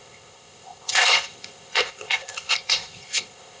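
Eating utensils clicking and scraping against a plate and a plastic yogurt tub: a short scrape about a second in, then a string of sharp, separate clicks.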